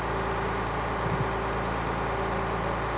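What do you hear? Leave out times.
Truck-mounted crane's engine running steadily as it lifts a heavy bronze equestrian statue.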